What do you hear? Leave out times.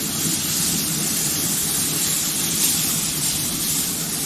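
Marinated chicken and steak sizzling steadily on a hot wood-pellet grill's grate, an even hiss.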